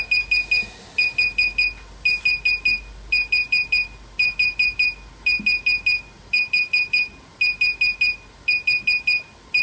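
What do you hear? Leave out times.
DJI Inspire 1 remote controller beeping without pause while its firmware installs.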